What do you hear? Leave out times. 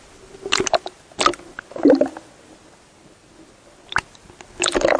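Water sloshing and knocking against an action camera's sealed waterproof case as it is dipped under the surface, heard from inside the case: irregular short splashy bursts.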